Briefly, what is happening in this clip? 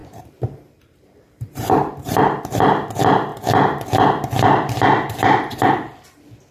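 Knife slicing an onion on a wooden cutting board.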